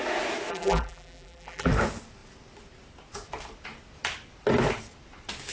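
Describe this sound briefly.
Handling of a shrink-wrapped vinyl LP box set: the plastic wrap crinkles and rustles, with a few dull knocks as the box and record sleeves are moved.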